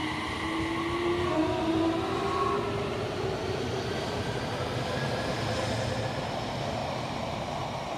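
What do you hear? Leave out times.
Odakyu 3000-series six-car electric train pulling away, its traction motors whining in several tones that climb in pitch in stages as it gathers speed.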